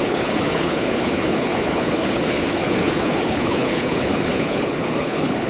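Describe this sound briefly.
Steady rumble of New York City subway trains heard from inside a subway car, as a stainless-steel train on the next track runs past.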